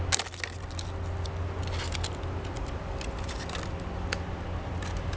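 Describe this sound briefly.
Thin clear PET plastic from a cut-up gallon water jug crinkling and crackling as it is handled and bent, with many irregular sharp clicks. A steady low hum runs underneath.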